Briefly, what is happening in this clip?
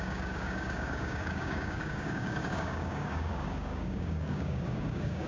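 Small engine of an Argo-based replica tank running steadily as the tank drives slowly on rubber tracks.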